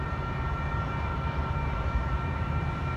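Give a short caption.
Distant train approaching.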